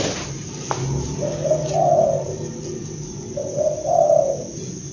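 A dove cooing: a short rising-and-falling phrase repeated about every two seconds. Two light clicks of a small knife against a wooden block come early.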